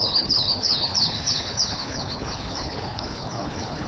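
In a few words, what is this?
bird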